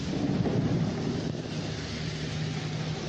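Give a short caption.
Heavy rain mixed with hail pouring steadily.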